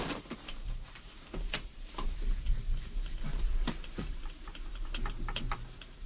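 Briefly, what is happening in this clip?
Fine 0000 steel wool pad, wet with Lime Away, scrubbed fast in circles over window glass: a scratchy rubbing full of irregular ticks and clicks as it grinds off hard-water deposits.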